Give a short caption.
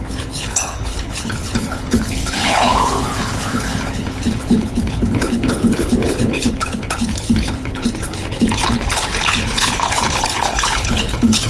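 Wire whisk beating a thin flour-and-water batter in a stainless steel bowl.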